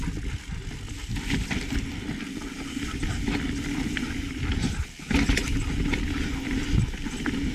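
Trek Remedy mountain bike riding a rough dirt-and-rock trail: wind rumbles on the microphone while the tyres crunch and the frame and chain rattle with many small knocks. The noise briefly drops away a little past four and a half seconds in.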